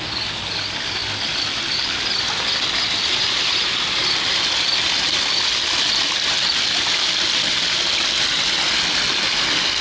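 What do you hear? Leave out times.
Backyard pond waterfall splashing into the pond.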